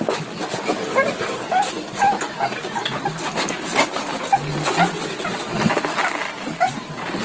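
Newborn Presa Canario puppies squeaking and whimpering while nursing, many short high squeaks scattered throughout, over faint rustling.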